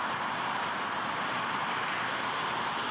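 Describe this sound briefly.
Twin jet engines of a Boeing 777-200ER at takeoff thrust, heard from a distance as a steady rushing noise through the takeoff roll, liftoff and climb-out.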